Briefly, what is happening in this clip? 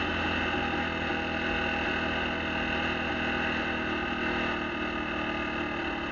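1996 Yamaha Kodiak ATV's single-cylinder four-stroke engine running steadily while riding on snow.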